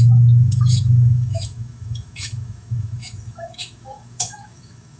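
Light, irregular clicks and taps of kitchen things being handled at the counter, about one or two a second, over a low hum that fades out in the first two seconds.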